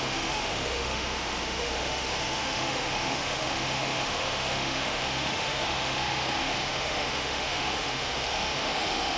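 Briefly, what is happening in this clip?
Portable generator engine running steadily: an even low hum under a constant hiss.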